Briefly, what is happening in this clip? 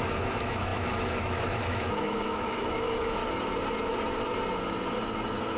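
Vertical band saw running, its blade cutting through a 3/4-inch steel pipe nipple with a steady grinding hiss.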